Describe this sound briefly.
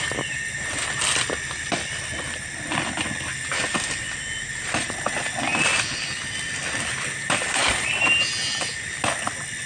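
Cicadas droning steadily in the forest. Over the drone come scattered sharp snaps and rustles of twigs and leaves as someone pushes through the undergrowth.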